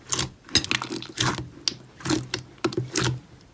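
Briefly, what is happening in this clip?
Hands kneading and squeezing a large mass of glossy slime in a glass bowl, making dense wet clicking and popping.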